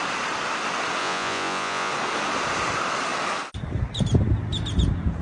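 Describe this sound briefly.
Steady rush of surf and wind on a beach. After an abrupt cut, irregular gusts of wind rumble on the microphone, with scattered low thumps.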